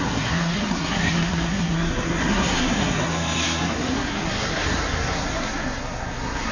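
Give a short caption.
Rescue helicopter flying across the sky.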